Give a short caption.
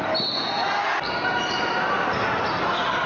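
Gymnasium game sound: a basketball being dribbled on a hardwood floor under a steady din of spectators' voices, echoing in a large hall.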